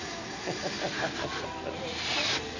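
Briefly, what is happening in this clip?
Truckmount carpet-cleaning extraction wand (Saiger's Zipper wand) on hot-water extraction passes over commercial carpet, a steady vacuum hiss and hum.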